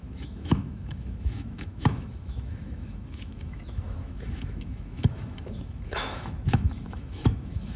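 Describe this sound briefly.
Long flat hoof-trimming blade pushed down through a donkey's hoof horn, each cut ending in a sharp crack against the wooden block beneath: about six cuts, spaced irregularly.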